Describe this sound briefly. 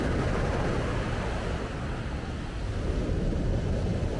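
Sea waves breaking and washing up a dark sand-and-shingle beach, rising and falling in slow surges.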